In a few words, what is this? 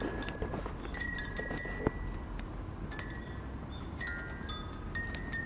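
wind chime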